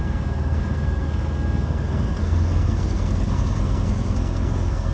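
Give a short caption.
Single-engine light aircraft's piston engine and propeller running, heard from inside the cockpit.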